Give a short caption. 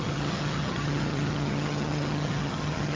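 Road traffic on a rain-wet highway: vehicle engines running low under a steady hiss of tyres and rain.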